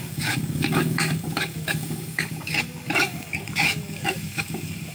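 Metal ladle scraping and knocking against a large metal cooking pot, about two to three strokes a second, while sliced onions sauté in margarine with a sizzle as they turn golden brown.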